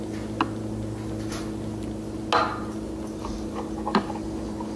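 Steamed milk poured from a pitcher into a ceramic cup: three light clinks of pitcher and cup, the loudest about two seconds in, over a steady low hum.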